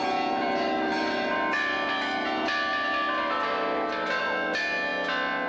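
Church bells pealing: several bells struck one after another in quick succession, their tones ringing on and overlapping.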